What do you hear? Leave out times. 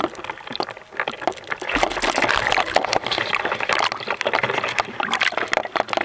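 Sea water splashing and sloshing right at the microphone, held just above the surface: a dense, irregular run of small crackling splashes.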